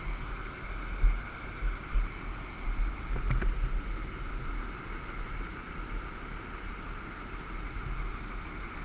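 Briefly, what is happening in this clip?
Handling noise from a body-worn camera as it swings and tilts: knocks and rubbing several times.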